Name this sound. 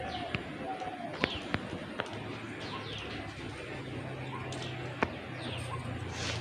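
scissors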